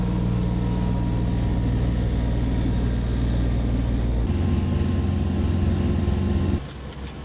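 Compact cab tractor's diesel engine running steadily while working a flail mulcher, heard from inside the cab. The sound changes abruptly about four and a half seconds in and drops quieter about six and a half seconds in.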